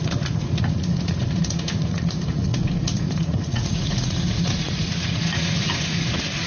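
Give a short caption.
Cubed tofu hitting hot oil in a frying pan and sizzling loudly.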